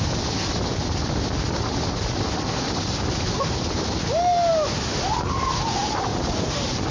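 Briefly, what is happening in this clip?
Byrdaw Falls, a large waterfall, pouring down close by: a loud, steady roar of falling water and spray.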